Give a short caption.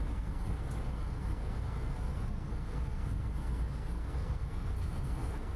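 NJ Transit commuter train running, a loud, steady rumble with no breaks.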